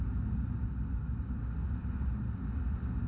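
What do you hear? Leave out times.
Steady wind buffeting and road noise on a car-mounted camera held low near the pavement while the car drives at speed, mostly a deep rumble with no breaks.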